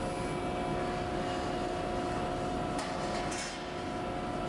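Horn HMT2 CNC hydraulic tube bender's hydraulic power unit running with a steady hum and whine, with one sharp metallic click about three seconds in and a brief hiss just after.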